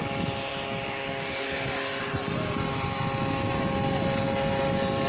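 Propeller engine of a homemade light plane built around a Kawasaki Ninja 150 RR two-stroke motorcycle engine, running steadily in flight and growing louder as the plane approaches.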